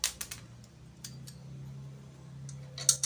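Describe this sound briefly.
Metal clinks and clicks of a wrench working a bolt on a motorcycle's rear drum-brake panel.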